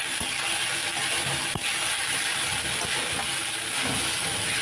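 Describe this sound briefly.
Leftover cooked rice sizzling steadily as it fries in a kadhai with onion and a little oil, stirred and turned with scattered clicks of the spoon against the pan.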